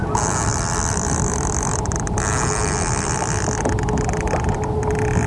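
Steady wind and water noise on an action camera's microphone aboard a kayak on choppy water, with a high hiss for a few seconds starting about half a second in and a few scattered clicks.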